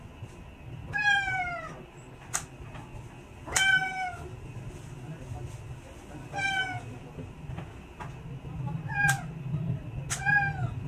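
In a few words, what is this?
cat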